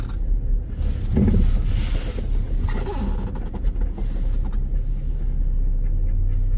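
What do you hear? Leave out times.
A car's engine running low, heard from inside the cabin, as the car pulls slowly into a parking space and stops.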